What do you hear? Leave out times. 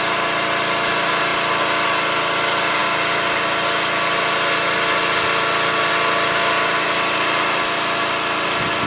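Small engine of a portable winch running steadily at constant speed.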